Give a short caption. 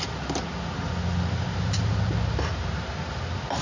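A handful of sharp clicks from tweezers and small phone circuit boards being handled and set down on a workbench, over a steady low rumble.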